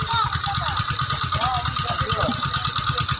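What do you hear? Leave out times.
A small engine running steadily with a fast, even pulse, under scattered distant voices of people talking.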